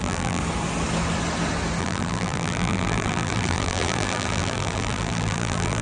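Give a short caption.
Shallow surf washing in over a flat sandy beach, a steady even rush of water.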